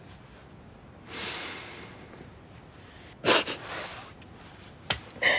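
A woman crying softly without words: a long breath, then a sharp sobbing breath about three seconds in and another short one near the end.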